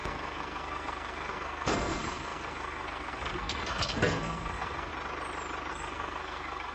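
A tractor engine running steadily, with two louder knocks about two and four seconds in. It cuts off suddenly shortly before the end.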